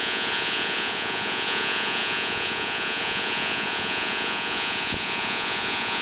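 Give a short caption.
Cessna 680A Citation Latitude's twin Pratt & Whitney Canada PW306D1 turbofans running at taxi power: a steady jet rush with a high whine held on one pitch.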